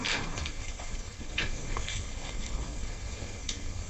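Tarot cards being nudged and straightened by hand on a cloth-covered table: a few soft clicks and brushing sounds scattered through, with pauses between them.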